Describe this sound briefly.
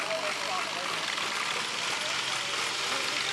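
A farm tractor's diesel engine running steadily, with crowd voices chattering over it.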